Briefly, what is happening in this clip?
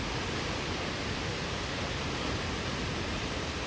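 Waterfall: a steady, unbroken rush of falling water plunging into a canyon pool.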